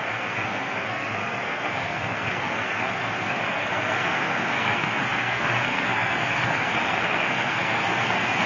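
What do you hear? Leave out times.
Fast, shallow water rushing over a broad rock slab at the head of a waterfall: a steady rushing hiss that grows gradually louder.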